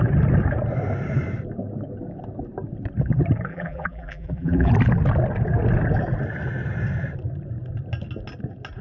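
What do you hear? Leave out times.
Scuba diver breathing underwater through a regulator: a short hiss on each inhale.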